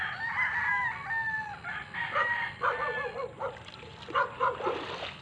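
A rooster crowing in one long, drawn-out call, followed by chickens clucking in quick repeated notes.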